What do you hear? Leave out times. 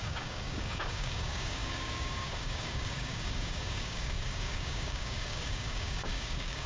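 Pieces of smoked monitor lizard frying in oil in a wok over a wood fire: a steady sizzle, with a few sharp knocks of the spatula against the wok as the meat is stirred.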